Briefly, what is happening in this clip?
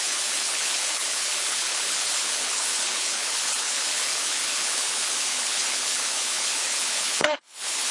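Steady static hiss on the cockpit radio and intercom audio feed.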